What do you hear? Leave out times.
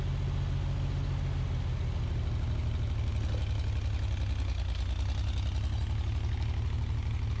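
Oliver 1850 tractor engine running steadily at idle.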